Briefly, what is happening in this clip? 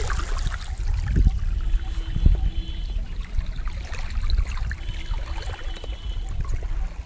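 Small waves of a dam reservoir lapping and trickling against a grassy shoreline, under a steady low rumble of wind on the microphone.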